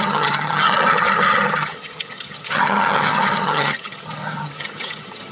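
American bison bellowing during a fight: a long, low roar that ends about one and a half seconds in, a second about two and a half seconds in, then shorter, quieter grunts.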